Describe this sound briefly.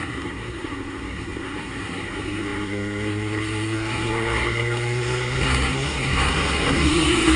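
Motorcycle engine running at road speed with wind and road noise rushing past.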